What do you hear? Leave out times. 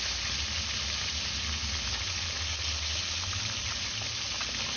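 Whole fish frying in a wok of hot oil, the oil sizzling with a steady hiss.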